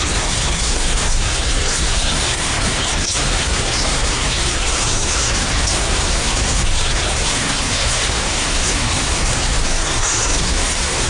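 Outdoor ambience at busy bird feeders: scattered short, high-pitched bird chips and calls over a steady low hum.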